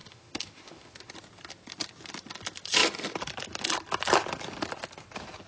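Trading cards and their pack wrapper being handled: crinkling, rustling and light clicks, with louder crinkling bursts about two and a half and three and a half seconds in.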